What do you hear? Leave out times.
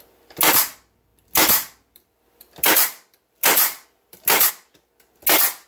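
Pneumatic staple gun driving 1-inch staples into the wooden top bars of beehive frames.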